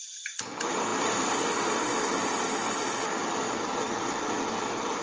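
Handheld gas torch being lit: gas hisses, a click comes just under half a second in, and the flame then burns with a loud, steady rush as it heats a steel nut for soldering.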